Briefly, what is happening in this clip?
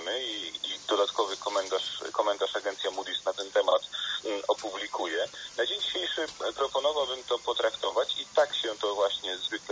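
A person talking without pause, with a faint steady high-pitched whine underneath.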